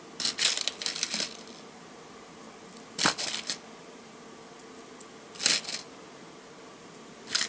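Beads clicking against a clear plastic tray and against each other as they are picked out and strung onto a needle: a quick patter of small clicks and rustling near the start, then three sharper single clicks about two seconds apart.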